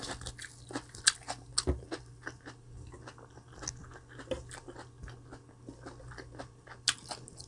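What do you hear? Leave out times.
Close-miked crunchy chewing and biting of a cabbage-leaf wrap with perilla leaf and boiled potato: many irregular crisp crunches.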